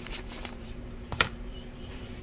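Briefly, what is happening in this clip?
Cardboard football trading cards being thumbed through one at a time, with soft slides and light clicks of card on card. There are a few sharper snaps.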